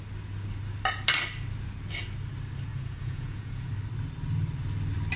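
Sliced onions frying in ghee in an aluminium pot, with a few clinks of a metal utensil stirring against the pot, the sharpest about a second in and another near the end, over a steady low hum.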